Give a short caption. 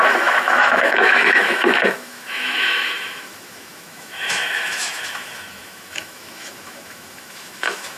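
A film soundtrack played from a TV, heard thin as if over a phone line.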